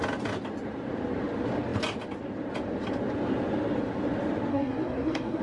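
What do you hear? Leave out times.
Vintage vicinal tram running along street track, heard from its cab: a steady running hum, with a few sharp clicks and knocks.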